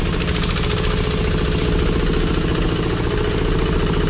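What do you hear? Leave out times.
Tractor engine running steadily with a fast, even beat, pulling a loaded passenger trailer along a rough dirt track.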